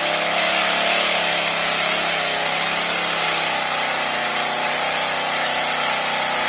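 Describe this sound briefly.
Lifted mud-bog pickup on tractor tires running at full throttle through deep mud, its engine revving high and steady for long stretches.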